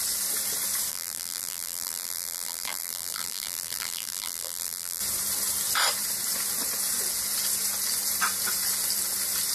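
Whole fish frying in oil in a wok: a steady sizzle with scattered spitting pops, the loudest about five and a half seconds in.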